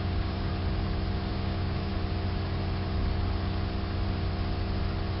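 Steady, unchanging low machine-like hum with a layer of hiss, the constant background noise under the recording during a silent reading pause.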